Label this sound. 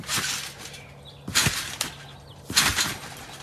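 trampoline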